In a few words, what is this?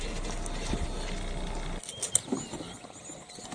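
ambience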